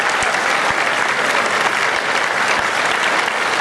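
Audience applauding steadily, a dense even clapping, with a few dull low thumps.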